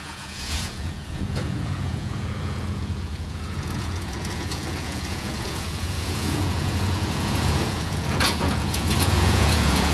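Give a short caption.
Stuck pickup truck's engine revving under load as it reverses out of deep mud.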